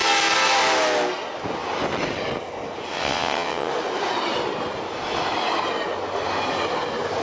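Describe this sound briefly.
GO Transit commuter train's horn sounding four blasts, long, short, short, long.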